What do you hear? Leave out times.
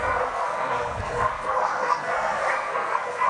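Many dogs barking and yelping at once in a dense, unbroken chorus, as from a dog shelter's kennels.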